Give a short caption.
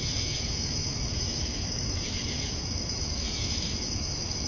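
Night insects, crickets, trilling steadily in a high pitch.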